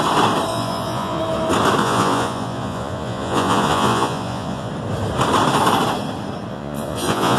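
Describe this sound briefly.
Norfolk Southern freight locomotive sounding its air horn for the crossing.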